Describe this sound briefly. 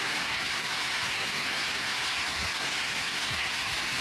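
Heavy rain pouring down steadily in a downpour.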